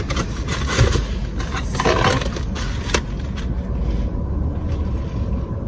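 Cardboard food box being handled: a few knocks and rustling scrapes as it is opened and moved about, over a steady low hum. The handling stops a little after three seconds in and only the hum is left.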